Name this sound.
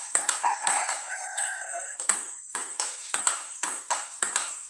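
table tennis ball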